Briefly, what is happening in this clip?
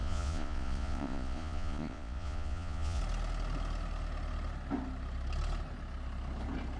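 Fiat-Allis 8D crawler bulldozer's diesel engine running under load as the machine climbs onto a trailer, with repeated clanks and knocks from its steel tracks and the ramps.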